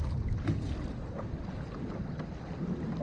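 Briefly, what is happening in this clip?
Wind buffeting the microphone and rough water slapping against a kayak's hull.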